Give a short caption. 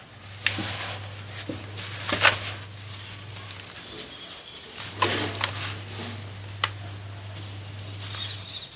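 Hands crumbling and sifting a dry mix of sand, cement and charcoal ash in a plastic tub: gritty rustling and pattering as powder and small lumps fall, with occasional sharper crunches of clods breaking.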